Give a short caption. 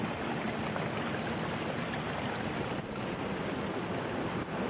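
Steady rushing water, like a fast creek or waterfall, in three stretches separated by brief silent cuts, each starting up abruptly after the gap.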